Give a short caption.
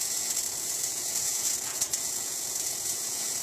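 MAG (gas metal arc) welding arc running on a steel fillet weld, a steady, dense crackling hiss.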